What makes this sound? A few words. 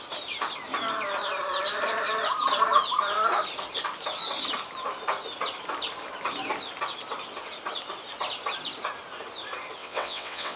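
chicken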